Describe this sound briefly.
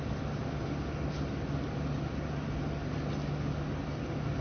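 Steady low machine hum at a few fixed pitches, the kind given off by kitchen refrigeration or air conditioning, with a few faint short clicks.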